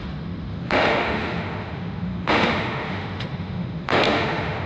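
High-heeled shoes striking concrete, three sharp clicks about a second and a half apart, each followed by an echoing tail.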